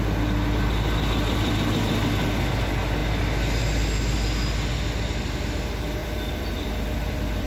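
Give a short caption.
A regional passenger train runs into the station and passes close by with a steady rumble of wheels and running gear that grows louder as it comes alongside.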